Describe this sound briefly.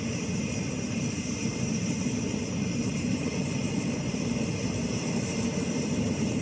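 Pressurised liquid-fuel camp stove burner running at full flame, a steady hiss as the hot generator loop vaporises the fuel and the burner comes up to full pressure.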